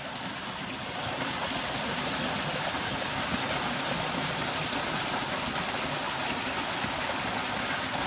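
Small waterfall splashing into a rock pool: a steady rush of falling water.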